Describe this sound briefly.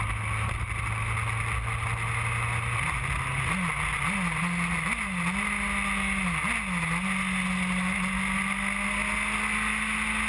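2008 Yamaha R1's inline-four engine running steadily at cruising speed, with heavy wind rush.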